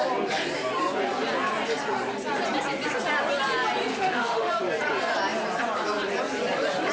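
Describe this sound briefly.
Many people talking at once: a steady hubbub of overlapping conversation with no single voice standing out.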